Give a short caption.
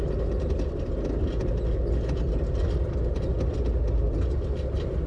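A vehicle driving along a rough dirt and gravel trail, heard from inside the cab: a steady low rumble of engine and tyres, with scattered clicks and rattles from the rough track.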